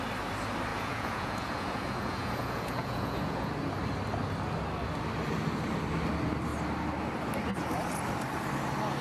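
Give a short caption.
Steady road traffic noise from passing vehicles, with indistinct voices mixed in.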